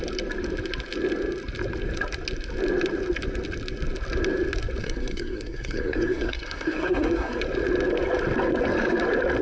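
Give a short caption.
Muffled underwater sound picked up by a submerged action camera: water rushing and bubbling, with a faint steady hum and many small crackling clicks.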